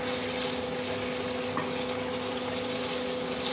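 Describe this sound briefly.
Chicken pieces frying in masala in a nonstick pan, a steady sizzle, with a steady low hum underneath and a faint tick or two. The meat is cooking in the masala's own juices, no water yet added.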